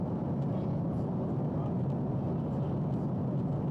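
Steady cabin noise inside a Boeing 767-400 airliner in cruise: an even, loud low rumble of engine and airflow noise that does not change.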